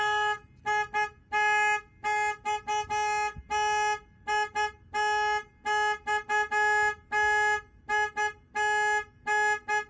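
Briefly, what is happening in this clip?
The alarm has been tripped by the door opening, and the Kenworth T680 semi's horn is honking in repeated short blasts of one steady pitch.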